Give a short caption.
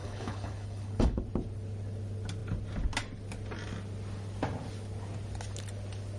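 A steady low hum with a handful of short, sharp knocks and clicks.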